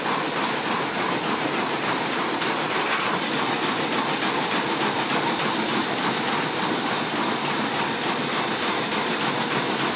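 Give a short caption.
Old woollen-mill machinery running: a carding machine, with its hopper feeder of raw wool and its open gear train, clattering steadily under a high steady whine.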